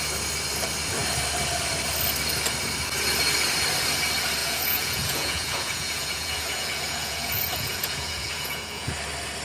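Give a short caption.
Drill press running, its twist bit boring bolt holes into a metal brake disc hub.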